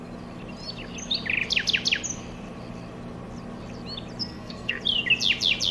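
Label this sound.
songbird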